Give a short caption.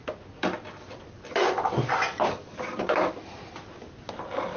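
Irregular light clinks and knocks as a brake cable is handled and fed under a scooter's metal chassis, knocking against the frame.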